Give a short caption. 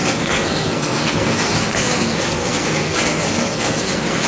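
Ragdoll kittens' paws and claws scrabbling over a satin bedspread during play: a faint, rapid, irregular patter of scratching and fabric rustling.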